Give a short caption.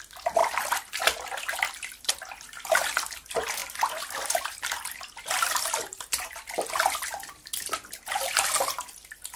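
Hands being washed in a filled wash hand basin.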